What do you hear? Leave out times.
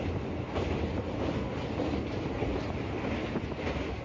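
Indian express train (11904 Virangana Laxmibai Express) running at speed, heard from inside a coach: a steady rumble of wheels on rails with clickety-clack as it crosses the Chambal River bridge.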